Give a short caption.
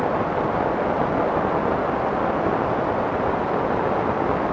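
Steady soft white noise: an even, muffled hiss with the treble rolled off and no droplets, clicks or tones in it.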